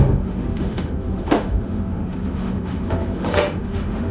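A few soft, dull thumps and knocks on a tabletop as paper cutouts are pressed down and glued with a glue stick.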